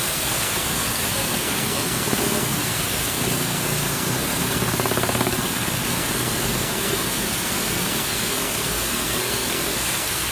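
Heavy rain pouring onto a flooded street, mixed with the engine rumble and tyre noise of passing cars and motorcycles. The engine rumble swells between about one and a half and five and a half seconds in as a vehicle goes by.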